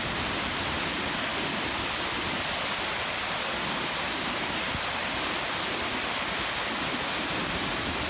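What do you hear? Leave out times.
Wide waterfall and its whitewater rapids rushing steadily over and between large boulders, a continuous even rush of water.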